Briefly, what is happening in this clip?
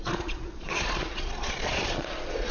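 Close-miked crunching and chewing of frozen shaved ice dipped in passion fruit juice: a dense, continuous crackle of bites and crunches.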